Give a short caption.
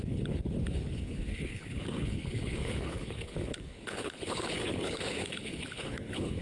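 Skis sliding and scraping over snow on a downhill run, with wind rumbling on the microphone and scattered sharp clicks.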